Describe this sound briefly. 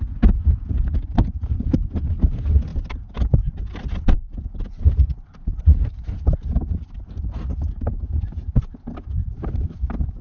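Irregular clicks, knocks and rattles of a particle-board interior panel being pried off a 1982 VW Vanagon's sliding door, its clips popping out, over a low rumble of handling.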